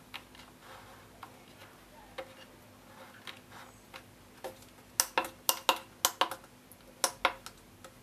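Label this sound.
plastic casing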